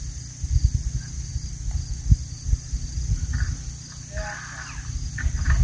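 A steady high-pitched chorus of crickets and other insects, over an uneven low rumble on the microphone. A few faint brief sounds come in the second half.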